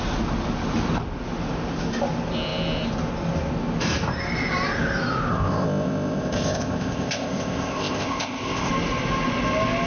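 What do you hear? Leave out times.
Nishitetsu 9000 series electric train heard from the driver's cab, pulling away and gathering speed: a steady rumble of running noise.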